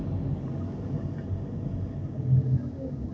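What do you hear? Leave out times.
Scania OmniCity bus on the move, heard from inside the passenger saloon: a steady low engine and road rumble.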